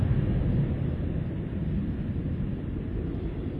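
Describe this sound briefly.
Low rumbling, wind-like noise with no clear tones.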